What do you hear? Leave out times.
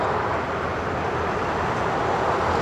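Road traffic on a city street.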